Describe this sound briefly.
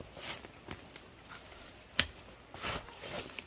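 A series of irregular knocks and scuffs.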